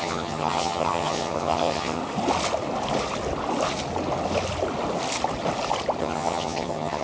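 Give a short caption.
Shallow sea water lapping and splashing at the shoreline, with many small irregular splashes over a steady wash.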